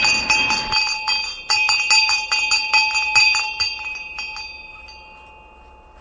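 Small bells or chimes struck in a quick, uneven run of some two dozen strikes, all on the same few ringing pitches. The strikes stop a little under four and a half seconds in, and the ringing fades away.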